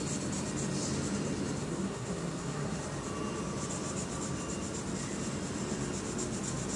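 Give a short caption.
Colouring in on paper: a drawing tool scratching and rubbing back and forth in steady strokes, over a steady low hum.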